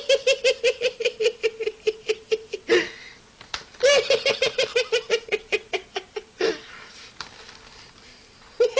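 A man laughing uncontrollably in rapid, high-pitched bursts of about five or six a second. There are two long runs of giggling, each ending in a sharp gasping breath in. The laugh then goes quieter for a couple of seconds and starts up again near the end.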